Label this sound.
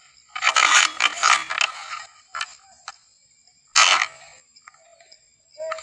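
airsoft rifle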